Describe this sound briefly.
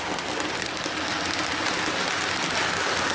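HO scale model train with two steam locomotives running on the layout's track: a steady rattle of many small clicks from the wheels on the rails.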